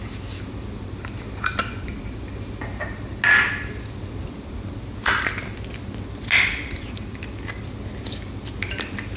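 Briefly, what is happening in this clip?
Orange glitter slime being stretched, pulled apart and folded by hand, giving scattered sticky pops and clicks.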